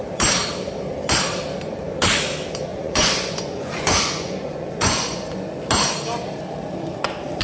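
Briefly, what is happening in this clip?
Sledgehammer blows on a handled top tool held on a glowing-hot Dane axe blank at the anvil.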